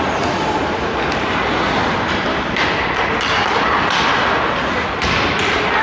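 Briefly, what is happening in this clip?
Ice hockey play in a rink.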